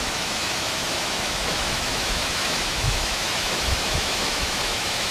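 Steady rushing hiss of a tall mountain waterfall falling down a cliff face, with a few brief low rumbles.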